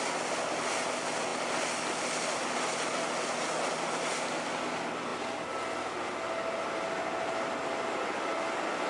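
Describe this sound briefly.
Passenger ferry under way: a loud, even rush of water and wind over the boat's steadily running engine, with a steady whine on top.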